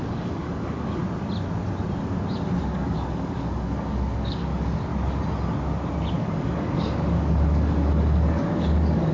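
Used engine oil pouring in a steady stream from a motorcycle's drain-bolt hole and splashing into a half-full drain pan. A low rumble grows louder in the second half, with faint high ticks about once a second.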